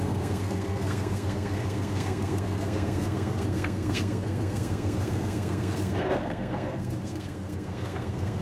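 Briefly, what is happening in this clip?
Fishing boat's engine running steadily, a loud low drone heard from the open deck, with scattered small knocks and clicks.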